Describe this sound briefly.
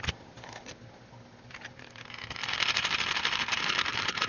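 Screwdriver driving small metal screws into the side mounting holes of a 3.5-inch hard drive on an enclosure sled.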